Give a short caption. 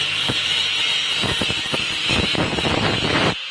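Electric angle grinder running at speed with its disc pressed against the steel blade of an old machete: a high whine over harsh, fluttering grinding noise as the blade is ground down during restoration.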